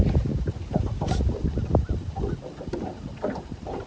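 Wind buffeting the microphone on an open boat, an uneven low rumble that rises and falls in gusts.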